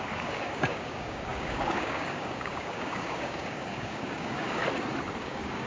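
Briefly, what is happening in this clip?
Shallow rocky stream running.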